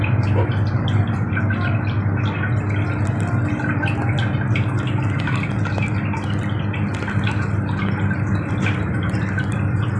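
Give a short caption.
Aquarium water trickling and dripping steadily with small crackling drips, over a low steady pump hum.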